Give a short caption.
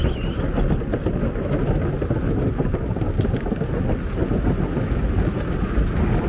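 Electric skateboard rolling at speed: a steady low rumble of wheels on pavement mixed with wind buffeting the microphone.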